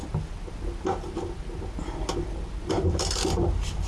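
Separate metal clicks and knocks as a socket ratchet is fitted onto a lawn mower's blade bolt, with a short run of rapid ratchet clicking a little after three seconds in.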